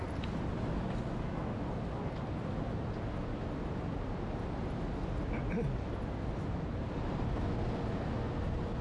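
Steady low rumble of outdoor city ambience, with faint voices briefly about five seconds in.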